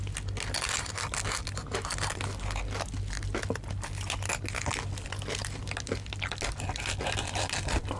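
Roast suckling pig being pulled apart by hand: irregular crackling and tearing of its crisp skin and meat.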